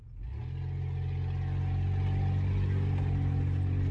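Off-road 4x4's engine running steadily as it drives along a rutted dirt track, a loud low drone that swells in about half a second in and then holds.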